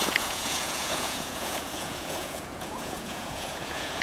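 Red plastic sled sliding down a packed snow track, a steady scraping hiss that gradually fades as the sled moves away.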